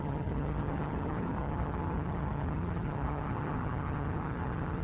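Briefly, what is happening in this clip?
Road traffic.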